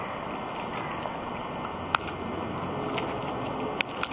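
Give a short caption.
A dog gnawing and crunching a wooden stick.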